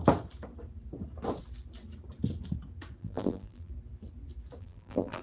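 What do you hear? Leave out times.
Kittens leaping and batting at a toy hanging from a closet door, striking the door: a string of irregular knocks and thumps.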